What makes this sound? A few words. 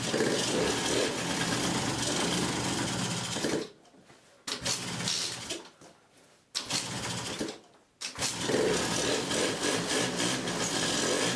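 scooter engine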